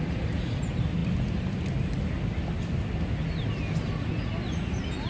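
Steady low rumble of city-square background noise, with a few faint, high bird chirps.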